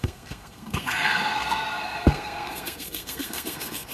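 Small shoe-polish dauber brush rubbing wax onto a leather shoe: a soft scratchy rubbing that turns into quick, even brushing strokes near the end. A few light knocks come early on as the shoe is handled.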